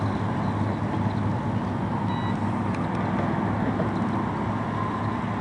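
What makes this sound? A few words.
engine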